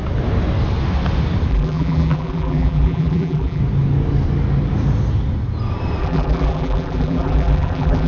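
Wind buffeting the microphone of a camera carried outdoors: a steady, loud, low rumble that flickers constantly.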